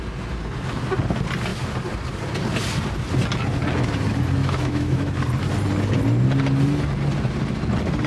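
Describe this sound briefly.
Small 660cc three-cylinder engine of a 4x4 kei truck running as it drives along a snowy road, its pitch rising and falling with the throttle, over steady road and wind noise.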